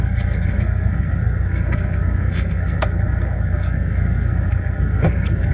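Steady low hum of a car idling at a stoplight, heard from inside the cabin, with a few faint clicks.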